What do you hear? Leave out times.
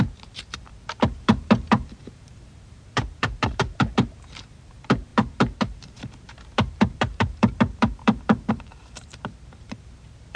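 Mallet striking a Japanese carving chisel (tataki-nomi) to drive it into wood.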